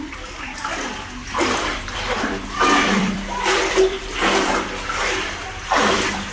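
Footsteps wading through shallow floodwater, splashing and sloshing in about five surges starting a second or so in.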